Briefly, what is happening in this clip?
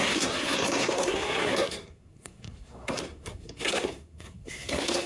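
Die-cast toy cars rolling and rattling down the plastic spiral ramps of a toy garage tower.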